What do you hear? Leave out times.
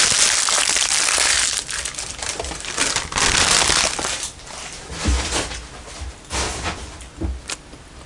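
Paper burger wrapper crinkling and rustling as it is handled and unwrapped close to the microphone.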